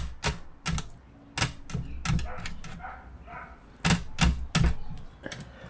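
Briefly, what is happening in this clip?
Irregular clicks, taps and knocks of a basting brush and sauce bottle being handled over a metal wire grill rack on an aluminium deck, a few sharp loud knocks among many lighter taps.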